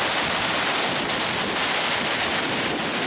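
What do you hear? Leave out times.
Rushing mountain stream cascading close by.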